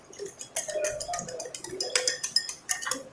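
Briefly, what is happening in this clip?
Wire whisk beating an egg, sugar and vanilla mixture in a glass bowl, its metal wires clicking quickly and unevenly against the glass.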